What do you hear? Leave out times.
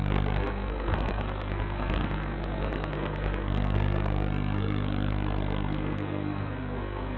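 Racing quadcopter's brushless motors and propellers running.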